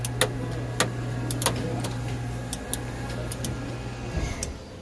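Sharp, irregular clicks of a jet cockpit's switches and controls being flicked by a small child's hand, over a steady low hum that stops about four seconds in.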